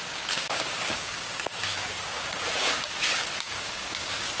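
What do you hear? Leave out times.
Rain falling on a shallow river's surface: a steady hiss with many scattered sharp drop ticks.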